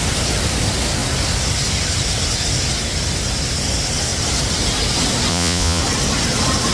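Steady rushing noise of a waterfall, with a low rumble underneath.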